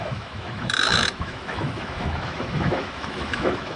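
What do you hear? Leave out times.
Rope hauled through a ratchet block on a sailing dinghy.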